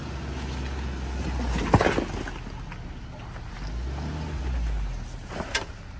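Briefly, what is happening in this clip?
A Suzuki Jimny's engine driving over rough off-road ground, its low rumble swelling and easing several times, with sharp knocks from the vehicle over the terrain.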